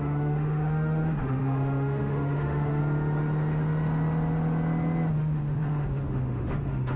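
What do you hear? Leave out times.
Renault Clio Rally5's turbocharged three-cylinder engine at full throttle, heard inside the cabin, its pitch climbing through the gears with quick upshifts.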